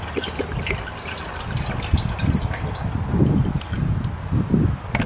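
Water poured from a plastic bottle into a stainless steel camp kettle, splashing and trickling, with gurgling glugs from the bottle in the second half. A couple of sharp clicks near the end.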